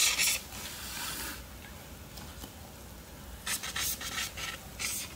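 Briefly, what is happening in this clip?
A powdery baking-soda and baby-powder mix being squeezed and rubbed by hand, giving dry scratchy crunching. It comes in two spells.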